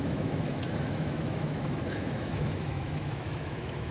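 Inside a car's cabin: a steady low hum of the engine and tyres as it rolls slowly over a wet parking lot.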